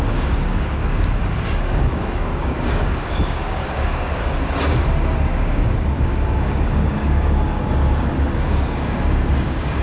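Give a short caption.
Hong Kong electric double-decker tram running along street rails, heard from aboard: a steady low rumble of wheels and motor, with a few sharp clacks.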